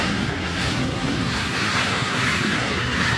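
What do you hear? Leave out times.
A diesel locomotive and a train of tank wagons rolling past. The wheels clatter over the rail joints.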